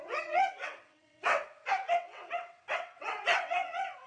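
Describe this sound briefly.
Two huskies barking and howling at each other.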